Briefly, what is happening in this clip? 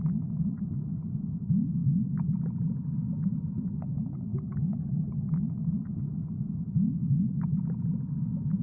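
Aquarium underwater ambience: a steady low rumble with bubbling and scattered light clicks.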